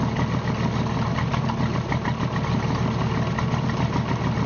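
VM/BMW D190 marine diesel running steadily at idle, rebuilt after a broken valve. Its uploader says it runs badly because of a leaking shaft seal at the front of the injection pump.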